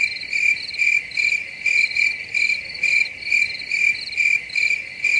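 Crickets chirping, the stock comedy cue for an awkward, unresponsive silence: an even, high-pitched chirp a little over twice a second, each one a short rapid trill, cut off abruptly near the end.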